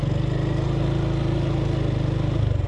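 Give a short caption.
Motorcycle engine running steadily while riding, heard close from the rider's seat.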